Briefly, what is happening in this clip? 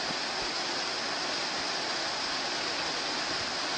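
River rapids rushing steadily, a continuous hiss of whitewater.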